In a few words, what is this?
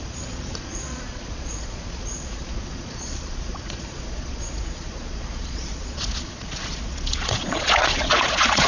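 water splashing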